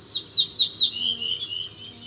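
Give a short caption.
Songbirds singing.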